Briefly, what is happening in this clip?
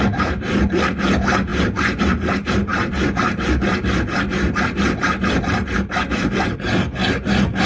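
Hand file rasping back and forth on the steel blade of an M1891 Mosin-Nagant socket bayonet, reforming the ridges near the tip, in quick short strokes.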